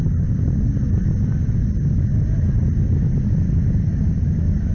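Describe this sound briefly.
Loud, steady low rumble on a fireground, heard through a helmet-mounted camera's microphone while hose streams are flowing onto a large fuel fire.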